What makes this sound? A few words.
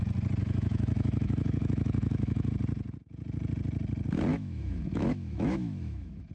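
motorcycle engine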